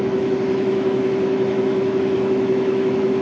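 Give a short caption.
Electric reach truck's hydraulic pump motor running with a steady, unchanging hum as the mast lifts a loaded pallet.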